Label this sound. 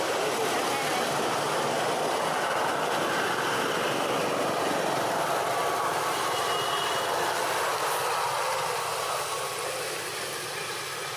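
ambience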